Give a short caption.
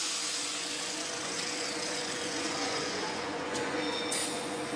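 Steady hissing drone of TIG pipe welding: the inverter welding machine and the arc, with a faint hum.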